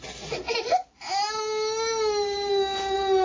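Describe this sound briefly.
A toddler crying and fussing as she is being put to bed.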